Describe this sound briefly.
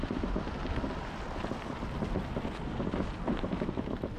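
Wind buffeting the microphone of a camera carried on a moving bicycle, mixed with rolling road noise.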